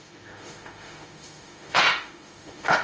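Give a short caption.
Sparring weapons, a longsword and an axe, striking each other and a round shield in sharp clacks.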